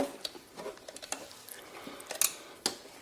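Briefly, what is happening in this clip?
Hand tools working small fasteners: irregular metallic clicks, taps and scrapes of a screwdriver on slotted screws and a spanner on nuts and bolts.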